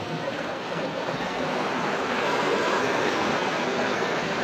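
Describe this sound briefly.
O-gauge model trains rolling on three-rail track: a steady, noisy rumble of wheels and motors that swells and fades as the cars pass close by.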